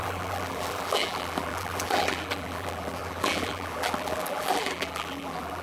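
Tennis ball struck back and forth by rackets in a rally, four sharp hits about a second apart.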